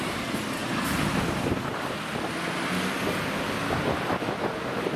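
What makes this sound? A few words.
fire engine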